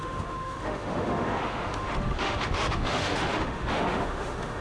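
Motorcycle engine running while riding a dirt trail, with wind buffeting the microphone in a loud rush about halfway through.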